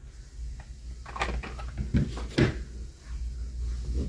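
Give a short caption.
Sparse light clicks and knocks of crayons and plastic marker barrels being picked through and handled on a table.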